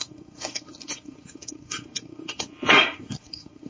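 Trading cards handled by hand: light ticks and rustles of card stock, and one loud sharp knock about three seconds in, likely the rigid plastic card holder being handled.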